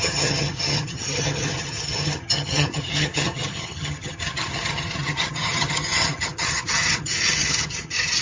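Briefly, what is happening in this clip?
Wood lathe running with a steady motor hum while a tool scrapes against the spinning wood, the scraping rising and falling in loudness.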